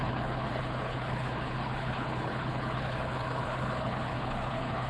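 Farm machine's diesel engine running steadily under constant load, a continuous low drone with no change in speed. It cuts in after a brief gap at the very start.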